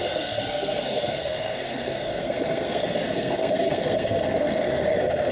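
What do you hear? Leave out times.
Scuba regulator breathing, heard underwater.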